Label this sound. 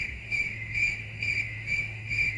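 cricket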